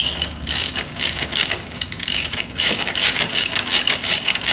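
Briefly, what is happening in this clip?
Ratchet wrench clicking in a fast, steady run as it turns a Time-Sert thread tap down into a head bolt hole in an engine block. The tap is running freely down threads already cut, not yet cutting new ones.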